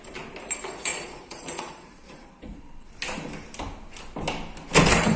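Glazed balcony door being opened: a series of clicks and knocks from the door and its fittings, then a louder rumbling scrape about four and a half seconds in as the panel moves.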